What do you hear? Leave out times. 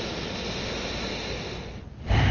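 A man breathing deeply while holding a yoga pose: two long, audible breaths.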